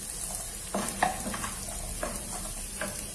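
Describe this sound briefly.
Carrot sticks and onions being stirred in hot oil in a frying pan with a spatula: irregular scrapes and taps against the pan over a steady faint sizzle.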